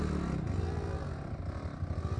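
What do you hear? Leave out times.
Dirt bike engine on an enduro trail, revving up and down in repeated surges as the throttle is worked.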